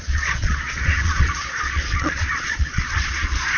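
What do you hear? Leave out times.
A large flock of brown domestic ducks calling all together, a dense continuous chatter of many overlapping quacks, with irregular low thumps underneath.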